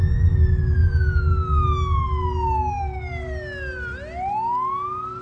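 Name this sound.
siren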